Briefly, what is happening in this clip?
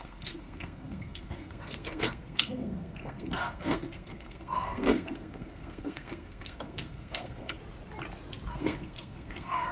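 A person chewing soft, fatty braised pork belly close to the microphone. Wet, sticky mouth smacks and clicks come at irregular intervals.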